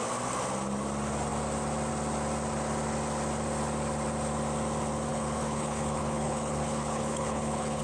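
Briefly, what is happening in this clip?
Piper Archer II's four-cylinder Lycoming engine and propeller, heard inside the cabin.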